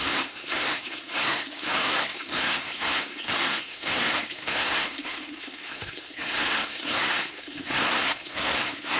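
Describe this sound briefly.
A broom sweeping a packed-earth floor.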